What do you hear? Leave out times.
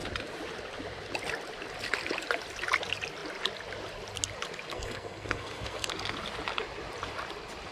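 Shallow stream running steadily over gravel.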